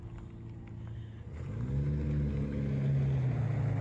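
A motor vehicle's engine on the street, a low hum that grows louder from about halfway through as it comes closer.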